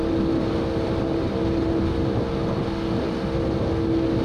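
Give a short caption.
Outboard motor of a small open fiberglass boat running steadily at speed, with the rush of water from the wake.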